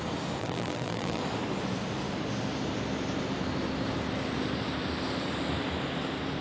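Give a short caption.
Heavy Tatra off-road trucks' diesel engines running as they drive through mud and water.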